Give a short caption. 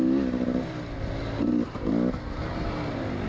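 Enduro motorcycle engine revving up and down under constant throttle changes while riding a rough trail, with frequent short blips and drops in revs.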